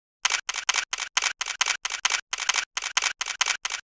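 Camera shutters clicking in a rapid run of about twenty sharp clicks, roughly five a second, with a brief pause near the middle; the clicks stop abruptly at the end.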